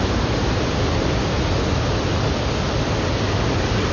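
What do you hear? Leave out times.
A river waterfall and its whitewater rapids rushing: a steady, unbroken noise that holds the same level throughout.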